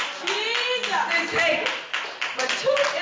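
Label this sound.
clapping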